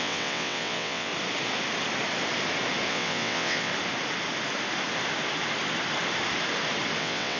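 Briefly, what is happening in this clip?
Creek waterfall, foaming water rushing over rocks: a loud, steady rush of water.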